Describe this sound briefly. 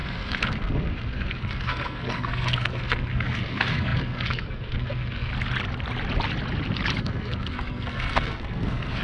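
Choppy waves slapping and splashing against a kayak's bow as it cuts through rough water, a continuous wash of water with frequent short splashes.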